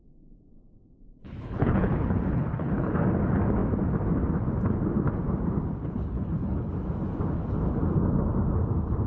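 Thunder: a faint low rumble, then about a second and a half in a sudden loud thunderclap that rolls on as a long rumble.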